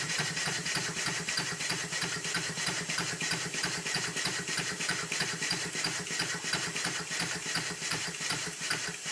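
Stuart Models No. 9 horizontal model steam engine running steadily on compressed air, with rapid, even exhaust beats and the clatter of its crank and valve gear.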